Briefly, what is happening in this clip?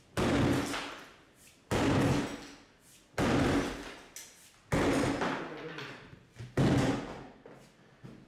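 Sledgehammer striking the top of a small metal wall safe over and over.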